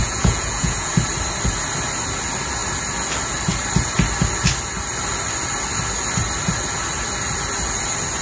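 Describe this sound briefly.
Irregular soft, dull taps of hands pressing and patting rougag dough flat on a hot griddle plate, over a steady hiss.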